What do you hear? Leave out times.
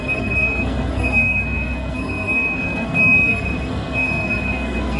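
Reversing alarm of a loaded mining haul truck beeping steadily as the truck backs up, over the low running of its diesel engine and the plant's machinery.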